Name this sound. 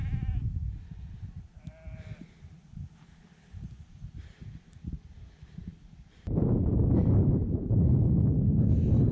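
sheep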